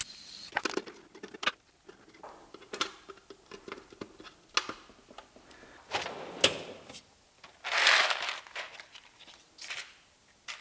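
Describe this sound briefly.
Hands handling wiring at a blade-fuse block: a scattered run of small clicks, taps and scrapes of cables, terminals and plastic parts.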